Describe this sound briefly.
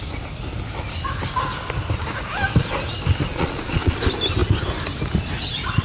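Birds calling from the surrounding trees, a scatter of short chirps and warbles, over the soft, muffled thuds of a horse's hooves working in arena sand.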